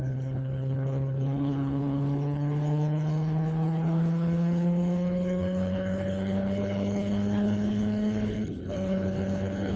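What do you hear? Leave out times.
Formula Mazda race car's two-rotor Mazda rotary engine driven hard on track.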